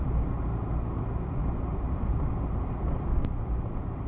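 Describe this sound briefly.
A car driving along the road, heard from on board.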